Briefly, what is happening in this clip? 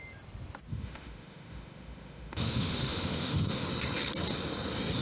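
A faint low rumble.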